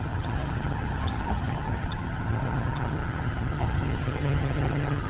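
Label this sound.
car horn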